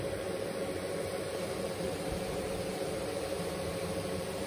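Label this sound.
water spray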